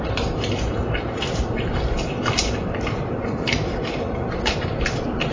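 A dog chewing a piece of horse meat treat: quiet, irregular crunching clicks of its teeth, about two a second.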